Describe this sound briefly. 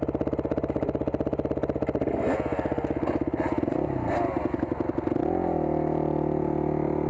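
Dirt bike engine.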